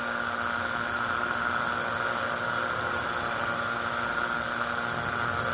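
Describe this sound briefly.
Magni M16 autogyro in cruise flight, heard from its open cockpit: the engine and pusher propeller run at a steady drone with a steady high whine on top.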